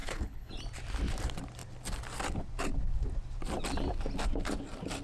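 Filleting knife working along a barramundi's rib bones, ticking and scraping over each bone in a run of irregular clicks, over a steady low hum.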